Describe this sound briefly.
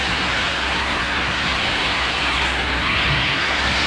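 Steady, even hiss of outdoor ambience during snowfall, with a faint low hum underneath.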